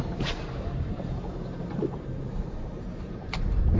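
Steady low hum and wash of a small outboard boat on open water, with two brief clicks. A low rumble, like wind on the microphone, swells near the end.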